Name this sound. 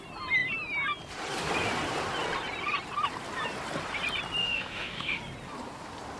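seagull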